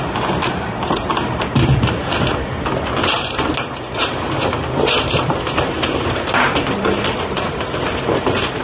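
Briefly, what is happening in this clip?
Scattered knocks and clicks of a vinyl double-hung window frame being set into its wall opening, bumping against the framing.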